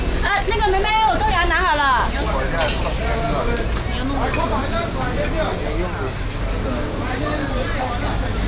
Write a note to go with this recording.
Small traditional market, vendors peddling